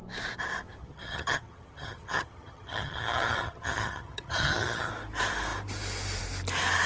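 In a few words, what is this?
breathing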